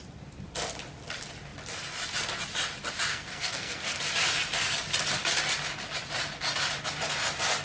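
Wrapping paper being handled, crinkling and rustling with many small crackles. The sound starts about half a second in and dies down near the end.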